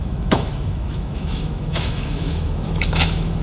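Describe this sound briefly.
A few sharp knocks at irregular intervals, around four in all, over a faint low steady hum.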